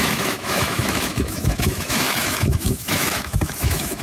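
Cardboard box being handled and tilted while plastic wrapping rustles, with repeated scrapes and knocks of hands and box as plush toys are pulled out.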